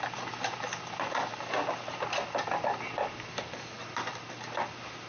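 Plastic battery cover being worked onto the drum of an airsoft M4 electric drum magazine: irregular light clicks and taps of plastic against plastic as it is pressed and shifted into place, the cover binding on the wires.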